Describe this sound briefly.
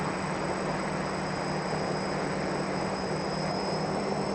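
F450 quadcopter's four SunnySky 980KV brushless motors spinning 10-inch (1045) propellers in flight: a steady hum and whir with rushing air, heard from the camera on the craft.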